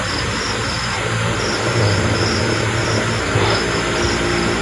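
Crickets chirping in an even rhythm, about two chirps a second, over a low hum that comes and goes.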